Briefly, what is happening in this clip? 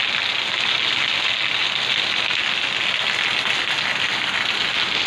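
Heavy rain falling steadily in a constant, even hiss, with water pouring off the edge of a corrugated roof.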